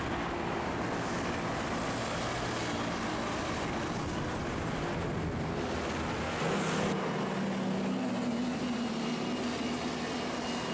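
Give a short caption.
Busy-road traffic noise as MAN TGS tractor-trailer trucks pass, their diesel engines droning low under the tyre and road noise.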